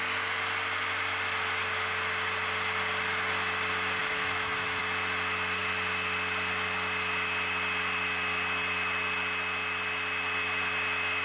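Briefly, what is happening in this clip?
Electric drill running steadily under load, its bit boring into a wooden hatchet handle. A constant whine with no pauses or changes in speed.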